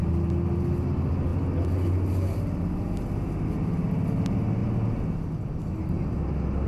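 Steady low rumble of arena background noise, with a few faint clicks.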